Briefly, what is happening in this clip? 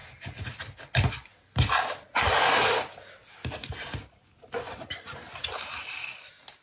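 Hands threading a hen-shaped ornament onto a cord garland with a needle: scattered light knocks and clicks on a wooden tabletop, with a couple of longer scratchy rubs as the cord is drawn through.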